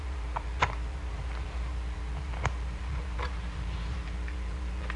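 About five scattered clicks and taps from operating playback equipment, the two sharpest a little under a second in and near the middle, over a steady low electrical hum.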